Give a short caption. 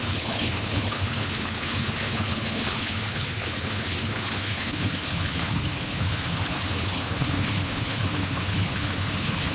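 Food sizzling as it fries in a hot pan or on a griddle, a steady crackling hiss, with a low steady hum underneath.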